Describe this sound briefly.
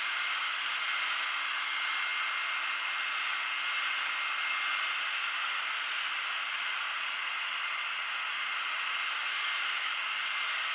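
Handheld hair dryer running steadily, a constant rush of air with a thin whine, blowing hot air onto a metal motorcycle fuel tank to heat a dent.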